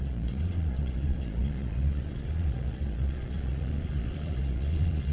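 A low, uneven rumble of outdoor background noise, with no distinct events.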